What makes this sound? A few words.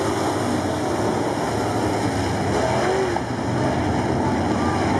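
race car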